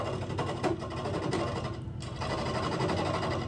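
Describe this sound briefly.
Turning gouge cutting into a walnut blank spinning on a wood lathe.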